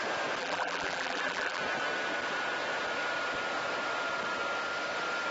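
Loud, steady wind rush over the microphone of a camera on a moving motorcycle. A thin high whine runs through it and slowly sinks a little in pitch.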